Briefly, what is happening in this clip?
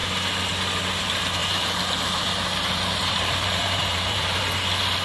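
Kubota DC70 rice combine harvester running steadily under load while cutting and threshing, its diesel engine humming over a dense clatter of the cutting and threshing machinery. The engine has been tuned up ('binh') for extra speed.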